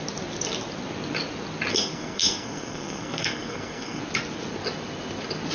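A person eating rice and fish curry by hand and chewing: scattered short wet clicks and smacks of the mouth, the loudest two about one and a half and two seconds in.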